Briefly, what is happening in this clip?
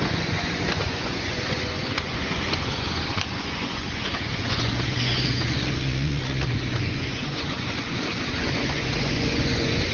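Street traffic on wet roads.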